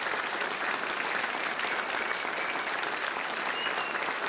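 Theatre audience applauding steadily, dense clapping from a large seated crowd.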